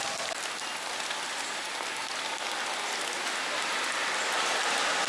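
Light rain pattering on leaves and wet ground: a steady hiss with scattered small drip ticks, growing a little louder near the end.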